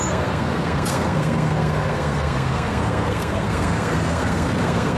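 City street traffic noise: a steady wash of passing vehicles with a low engine hum, and one sharp click about a second in.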